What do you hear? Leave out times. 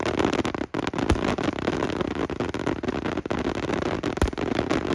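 Daytime fireworks going off in a dense, continuous barrage: aerial shells bursting and crackling, with many sharp bangs standing out over a steady din.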